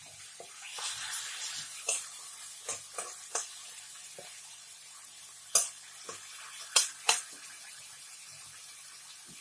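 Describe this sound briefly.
Spoon scraping and clinking against a nonstick wok while stirring red curry paste frying in oil and coconut cream, over a faint sizzle.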